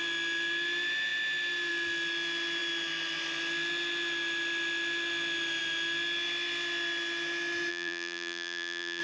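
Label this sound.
electric fishing reel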